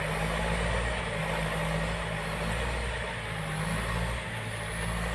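Small Yanmar 514T tractor's diesel engine running steadily as it plows soft, wet soil. The engine note holds even and fades a little in the middle.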